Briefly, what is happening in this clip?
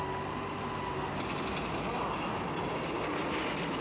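Hitachi EX15-1 mini excavator's diesel engine running steadily under load, with a hydraulic whine that rises and falls as the boom and bucket dig.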